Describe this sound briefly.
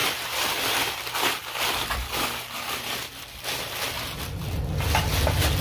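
Paper or plastic wrapping rustling and crinkling in irregular bursts as a small package is unwrapped by hand.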